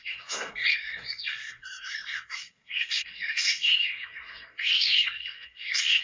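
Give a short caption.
Budgerigars chattering in a rapid, unbroken run of warbles, squawks and chirps.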